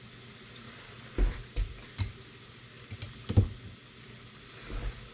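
Glass canning jars knocking against the pot and each other as they are set into hot water with a metal jar lifter. There are several separate knocks, the loudest a little over halfway through, over a faint steady hiss from the steaming pot.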